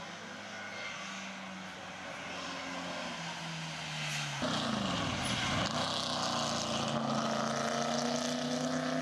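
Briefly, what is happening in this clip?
Historic racing car engines under hard acceleration passing close by on a race circuit. The engine note climbs steadily as a car approaches.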